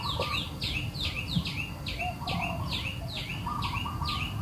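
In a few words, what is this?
bird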